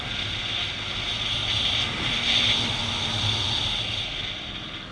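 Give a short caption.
Motorcycle engine heard from an onboard camera while riding at speed, with a steady rush of wind over the microphone.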